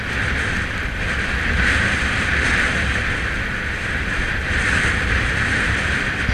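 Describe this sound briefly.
Wind rushing over the microphone of a camera on a road bike riding fast on wet tarmac: a steady low rumble with a higher hiss that swells and briefly drops away several times.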